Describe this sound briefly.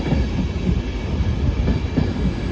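LNER InterCity 225 train, led by its driving van trailer, with its Mk4 coaches rolling past close by and the wheels rumbling over the rails.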